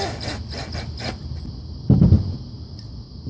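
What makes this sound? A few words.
cordless drill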